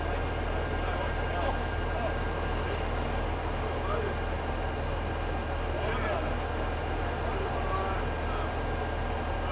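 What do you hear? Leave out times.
Mobile crane truck's diesel engine running steadily with a low, even hum, faint voices underneath.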